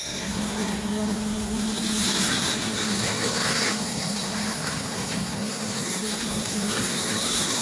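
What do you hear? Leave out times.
Handheld laser welding, cleaning and cutting machine running while its laser head works on steel.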